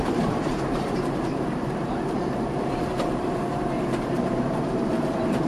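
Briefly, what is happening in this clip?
Cabin noise inside a moving 2004 MCI D4500CL coach: a steady rumble of its Caterpillar C13 engine and the road, with scattered rattles and clicks.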